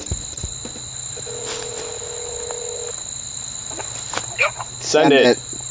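Crickets chirping in a steady high-pitched drone. A voice calls out briefly about five seconds in, louder than the insects.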